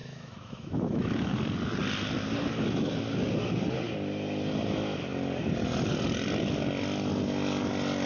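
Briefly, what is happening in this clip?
Three-wheeled ATC's engine working up a hill, its pitch rising and falling with the throttle.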